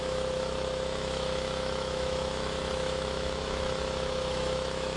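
Small portable gasoline generator running steadily under a 500-watt halogen light load, holding one constant pitch.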